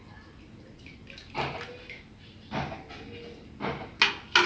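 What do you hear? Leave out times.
A metal ladle clinking and scraping against a clay pot, and pieces of beef tripe dropping with wet splashes into a pot of water.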